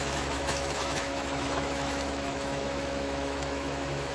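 Steady mechanical hum with a low drone and several fixed tones, with a few faint crinkles of clear plastic shipping bags being handled about a second in.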